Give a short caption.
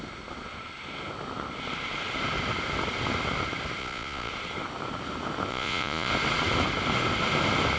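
Wind rushing over the microphone of a skier's camera during a downhill run, mixed with the hiss and scrape of skis sliding on snow.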